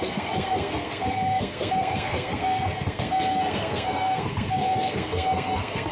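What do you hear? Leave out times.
Passenger coaches of an express train passing at speed, the wheels clattering and rumbling over the rail joints.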